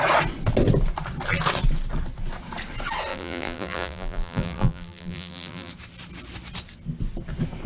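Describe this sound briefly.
Plastic wrapping tearing and crinkling along with cardboard rustling as a sealed trading-card hobby box is unwrapped and opened by hand, in irregular short bursts.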